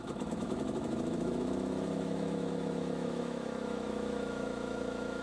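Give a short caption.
Hyundai HY3200SEI inverter generator's 210cc four-stroke petrol engine being remote-started.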